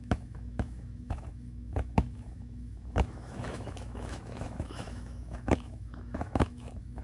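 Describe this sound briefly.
Fingers tapping and scratching a cardboard box of adhesive bandages: many sharp taps, often in quick runs, with a few longer scraping stretches.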